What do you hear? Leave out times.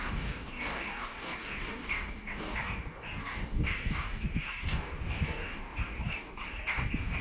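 Crows cawing repeatedly, over irregular clicks and crackles from twigs burning and being fed into a small folding wood-burning camp stove.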